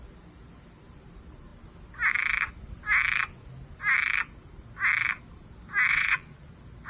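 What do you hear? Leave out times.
A small frog calling.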